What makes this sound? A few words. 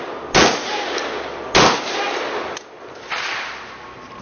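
shotgun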